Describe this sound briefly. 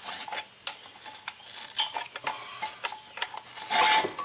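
Metal clicks, clinks and scrapes of brake pads and caliper-bracket hardware being handled and worked loose by hand.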